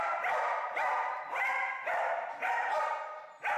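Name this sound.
dog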